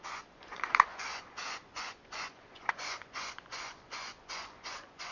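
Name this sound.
spray can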